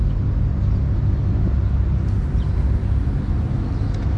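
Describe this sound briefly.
Steady low engine-like rumble.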